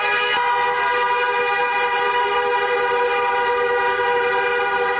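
Car horns held down in one long, continuous blast, two or more horn tones sounding together, with another tone joining just under half a second in. Celebratory honking from cars driving by.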